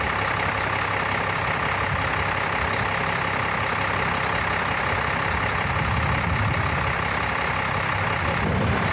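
Scania 380 hooklift truck's diesel engine running steadily while the hook arm hydraulics lower the container onto the frame. A faint high whine comes in over the last few seconds, then a heavy thump near the end as the container settles down onto the frame.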